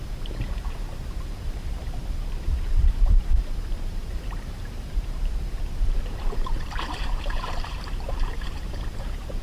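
Small waves lapping and trickling against a kayak's hull and outrigger float, over a low steady rumble of wind on the microphone. A short run of small clicks and rattles comes about two-thirds of the way through.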